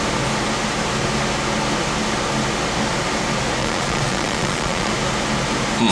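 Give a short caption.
Steady hum of a fan or air conditioner.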